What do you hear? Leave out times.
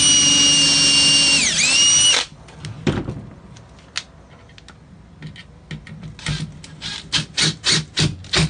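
Cordless drill boring pilot holes into the plywood drawer panels.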